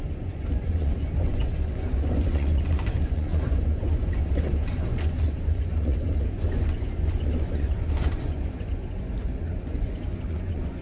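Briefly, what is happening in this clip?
Steady low rumble of a road vehicle driving through city traffic.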